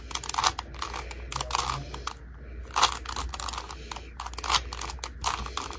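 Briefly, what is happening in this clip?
A 3x3 Rubik's cube being turned quickly by hand, its plastic layers clicking and clacking in an irregular run of rapid turns.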